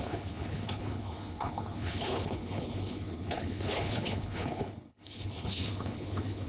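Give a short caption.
A cat eating wet food from a plastic bowl: faint, scattered small clicks and taps of its mouth and teeth against the food and the bowl.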